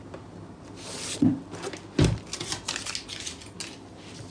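A spiral-bound paper booklet handled on a desk: a short rustle and slide of paper, then a sharp knock and a heavier thump about two seconds in as it is moved and set down, followed by a few light taps.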